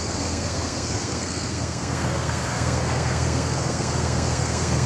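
Harbour waterfront sound: an engine runs steadily with a low hum that grows a little louder about one and a half seconds in, over a constant hiss of wind and lapping water.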